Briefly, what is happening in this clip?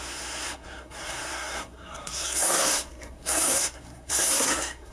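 Udon noodles being slurped from a bowl.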